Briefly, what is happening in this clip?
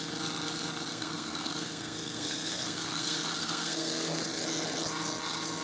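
2000 W fiber laser cleaner stripping rust from a steel sign: a steady high hiss over a low hum as the galvo head sweeps the beam across the surface.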